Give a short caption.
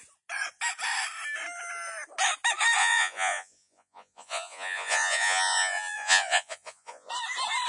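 Gamefowl roosters crowing one after another.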